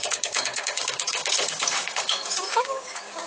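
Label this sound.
ratchet wrench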